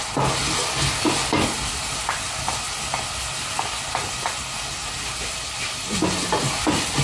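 A wooden spoon stirring food frying in a stainless steel pot, with a faint sizzle under sharp knocks and light taps of the spoon against the pot.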